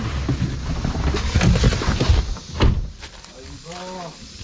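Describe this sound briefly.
Suzuki hatchback's door being unlatched and opened as a person climbs out.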